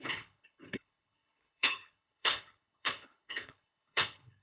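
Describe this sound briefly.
Chopsticks clinking against a ceramic bowl as noodles are tossed with sauce.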